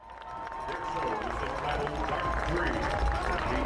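Announcer speaking over a stadium public-address system, fading in from silence at the start.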